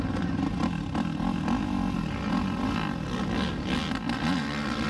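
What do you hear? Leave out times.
Sport quad (ATV) engines revving up and down as riders work over a tyre obstacle section.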